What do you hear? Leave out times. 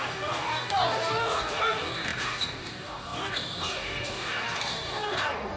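Basketball dribbled and bouncing on a hardwood gym floor during a game, amid players' and spectators' voices, all echoing in a large hall.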